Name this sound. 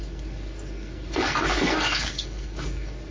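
water splashing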